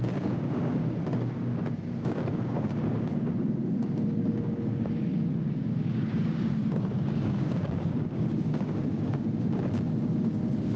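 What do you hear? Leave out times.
Special effects of a staged bombing raid: a steady, loud, low rumbling noise from gas-fed fire burners and effects, with scattered sharp cracks.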